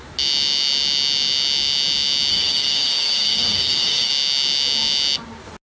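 Piezo buzzer driven by an Arduino Uno, sounding one steady, shrill, high-pitched tone. It starts about half a second in, holds at an even level for about five seconds, and cuts off suddenly.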